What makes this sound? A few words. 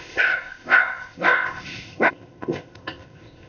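dog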